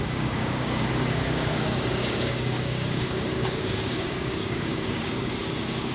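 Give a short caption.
Steady low motor hum, like an engine running nearby, with a few faint clicks over it.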